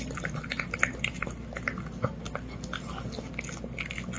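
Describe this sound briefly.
A dog eating: faint, irregular chewing and crunching of pieces of pork and dried pollack, with many short clicks of its mouth at the bowl.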